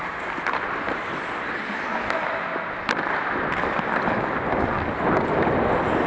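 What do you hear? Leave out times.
Ice skates scraping and carving on the ice during hockey play, with scattered sharp clacks of sticks and puck.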